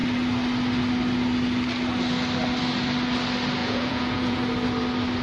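Steady hum of running machinery: one constant low note under an even rushing hiss, unchanging in level.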